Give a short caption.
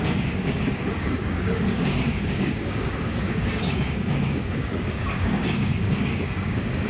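Freight cars of a garbage train, open-top waste containers on flatcars, rolling steadily past close by: a continuous rumble of steel wheels on rail, broken by repeated clicks and knocks as the wheelsets cross rail joints.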